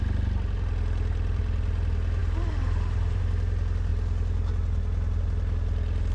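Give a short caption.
BMW F800GS parallel-twin motorcycle engine running steadily at low speed.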